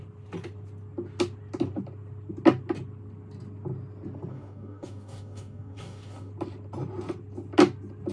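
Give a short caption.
Hands handling microscope parts, plastic packaging and a cable on a tabletop.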